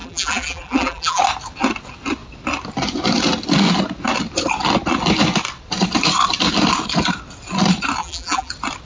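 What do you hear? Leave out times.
Hard ice being bitten and crunched in the mouth, close up: rapid sharp cracks and crunches come in several clusters, with quieter chewing between them.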